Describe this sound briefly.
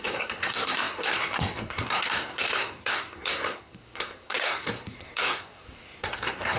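Metal engine parts clinking and knocking as the transmission gear shafts and crankshaft are handled and seated by hand into a Honda Super Cub C90's aluminium crankcase half. The clicks and knocks come irregularly, some sharper and louder than others.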